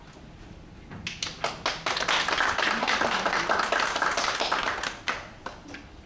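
Audience applauding. The clapping starts about half a second in, runs for about four seconds and then dies away to a few last claps.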